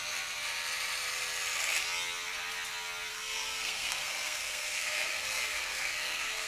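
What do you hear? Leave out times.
Handheld electric beard trimmer buzzing steadily as it is run over the stubble on the neck and jaw, its tone changing a little now and then.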